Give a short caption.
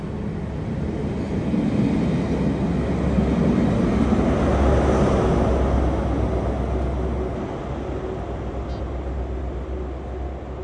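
A diesel test train of yellow coaches running through a station at speed, its wheels running on the rails.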